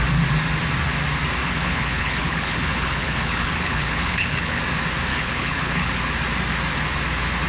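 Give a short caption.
Steady background hiss with a low hum, like a fan running.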